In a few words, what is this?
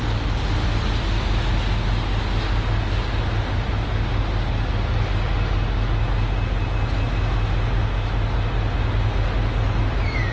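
diesel locomotive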